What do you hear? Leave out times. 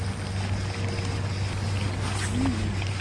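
Steady low hum of a small motor.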